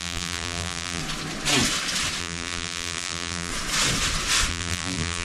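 A young goat bleating twice, two short falling calls a few seconds apart.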